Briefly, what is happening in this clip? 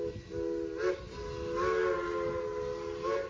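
4-4-0 steam locomotive's chime whistle blowing a chord of steady notes in several blasts, with a short break between each.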